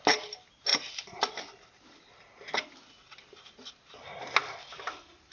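A handful of light metallic clicks and taps as a new serpentine belt tensioner and its bolt are handled and seated against the engine block by a gloved hand.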